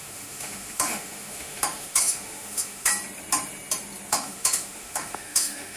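Perforated steel spatula scraping and knocking against a steel kadai while grated coconut and onions are sautéed in oil: sharp clicks roughly twice a second over a steady sizzle.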